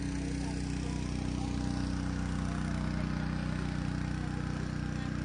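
Motorboat engine running at a steady speed, with a steady rushing hiss over it.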